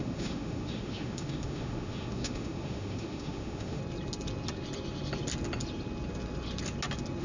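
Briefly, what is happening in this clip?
European goldfinches calling: short sharp chirps scattered irregularly, some in quick pairs, over a steady low background noise.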